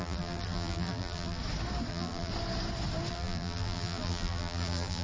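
Custom-built LuAZ off-road vehicle on metre-tall wheels driving off-road: a loud, steady rumble of engine and drivetrain with a whine that wavers in pitch.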